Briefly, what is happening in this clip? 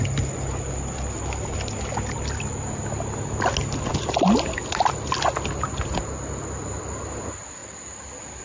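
A steady, high-pitched drone of insects runs throughout.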